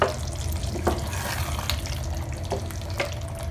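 A wooden spatula stirring thick chicken curry in an open pressure cooker: wet squelching of the gravy, with a few short scrapes and knocks against the pot, over a steady low hum.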